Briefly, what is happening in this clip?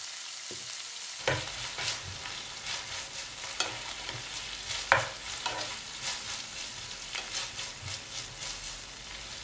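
Chopped bacon sizzling as it fries in hot oil in a frying pan.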